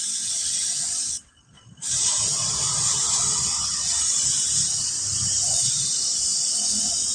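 Sagola HVLP spray gun hissing as it sprays a coat of paint, the trigger let off for about half a second near one and a half seconds in and then held again steadily.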